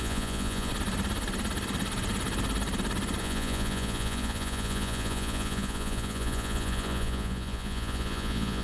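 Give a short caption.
Military helicopter running at close range: loud, steady rotor and engine noise.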